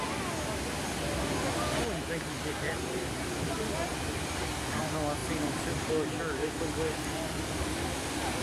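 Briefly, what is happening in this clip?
Steady rushing of water pouring down the Daredevil Falls log flume's waterfall chute, with people's voices chattering over it.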